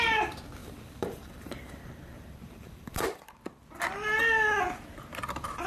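Siamese cats meowing for food: one meow at the start, another about four seconds in, and a third beginning at the end, each rising and then falling in pitch. A sharp click comes about three seconds in.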